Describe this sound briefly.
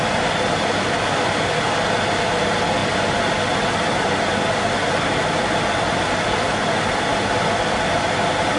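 Henry vacuum cleaner running steadily, a constant motor whine over the rush of air, with no change in pitch or level.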